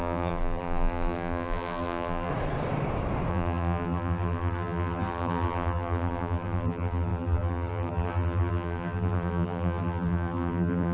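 Airbus A319 jet engines at takeoff power as the airliner rolls down the runway: a loud, steady, deep rumbling roar, with a faint high whine held from about halfway.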